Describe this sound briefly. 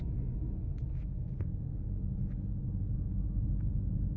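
Car engine and road noise rumbling inside the cabin while driving.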